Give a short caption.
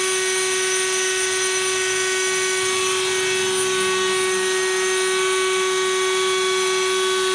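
Small electric milling spindle mounted on the wrist of an ABB IRB 120 robot, running at a constant high speed. It makes a steady motor whine over a hum, with no change in speed.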